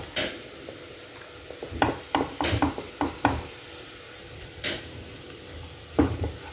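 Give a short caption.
Silicone spatula scraping and knocking against a nonstick pan while stirring crumbly moong dal paste roasting in ghee. The knocks are irregular.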